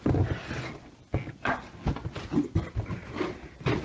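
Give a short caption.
Cardboard shipping box and plastic-wrapped inverter being handled as the heavy unit is lifted out: a run of irregular knocks, scrapes and rustles.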